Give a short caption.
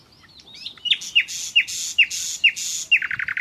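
A songbird singing.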